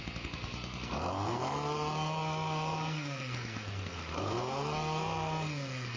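Ryobi 26cc brush cutter's small two-stroke engine idling, then revved up twice, each burst of throttle held for a second or two before dropping back to idle.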